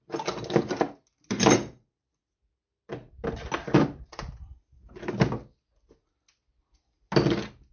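A series of clunks and knocks in five separate bursts, each lasting up to about a second, with silence between them.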